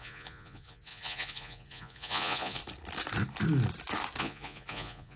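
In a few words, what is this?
card pack wrapper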